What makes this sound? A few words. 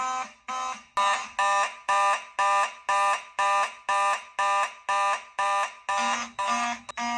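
fire alarm horn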